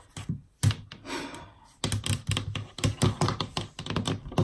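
A quick run of light taps and clicks, several a second, starting about two seconds in, after a soft breathy hiss.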